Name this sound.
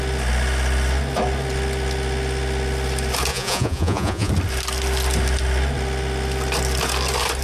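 firewood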